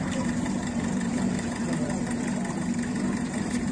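A steady low mechanical hum of an engine or motor running at idle, holding two even low tones without change.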